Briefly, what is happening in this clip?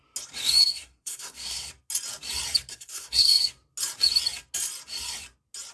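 Round chainsaw file pushed by hand through a saw chain's chrome-plated cutter tooth.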